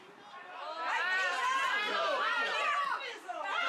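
Several people's voices shouting and calling over one another, louder from about a second in.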